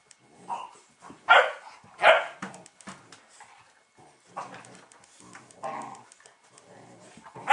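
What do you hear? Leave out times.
Fila Brasileiro puppies barking in short, sharp barks as they play-fight.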